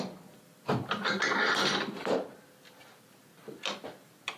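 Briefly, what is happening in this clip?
Action screws being turned with an Allen key through an MDT hybrid chassis stock into a rifle action.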